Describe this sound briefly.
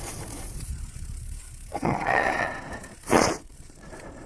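Mountain bike being ridden over leaf-covered dirt singletrack: tyre noise and the bike rattling over bumps.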